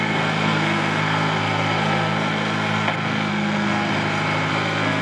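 Backhoe engine running steadily at a constant speed.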